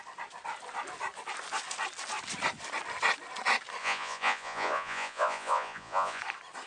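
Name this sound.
dog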